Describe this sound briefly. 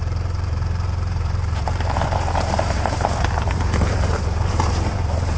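A car's engine running at low speed, heard from just under the vehicle near its exhaust, as a steady low hum.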